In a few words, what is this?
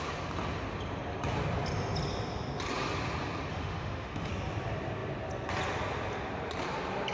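badminton racket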